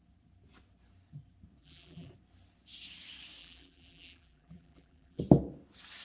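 Hands rubbing and sliding over a sheet of calligraphy paper, in three soft rustling strokes, with a single sharp thump just after the middle.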